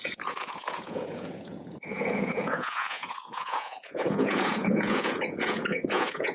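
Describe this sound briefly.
Close-miked wet mouth sounds: lips smacking and sucking.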